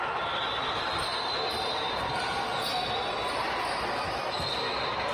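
Indoor volleyball game: a steady din of voices echoing in a gym hall, with short high squeaks through it and two dull thumps in the second half.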